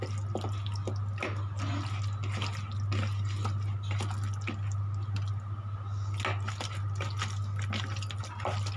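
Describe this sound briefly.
A hand squishing and turning raw chicken pieces in a thick wet marinade in a plastic bowl: irregular wet squelches and sticky clicks, over a steady low hum.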